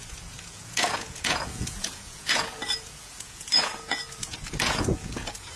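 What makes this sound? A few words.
fire, cleaver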